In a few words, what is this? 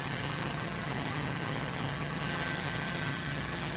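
lawn tractor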